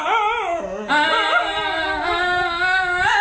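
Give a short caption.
Dog howling along with a man singing, the two holding long notes together; the dog's howl wavers and glides up and down in pitch as it follows him.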